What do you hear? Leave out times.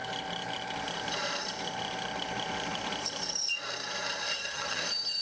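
Drill press driving a twist bit through steel plate: a steady mechanical whine of the cutting bit and machine, broken by three brief drops where the cut eases off.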